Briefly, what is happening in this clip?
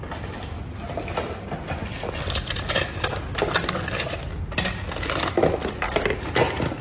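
Plastic packets and papers crinkling and rustling as they are handled and rummaged through in a plastic storage caddy, with irregular crackles and small clicks and knocks.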